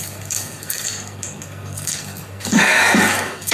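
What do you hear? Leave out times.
Rustling of a bag being handled and picked up.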